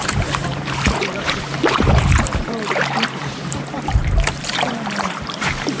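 Sea kayak paddling: paddle blades splashing and dripping water in irregular strokes, with water lapping at the kayak's hull and a couple of low thuds.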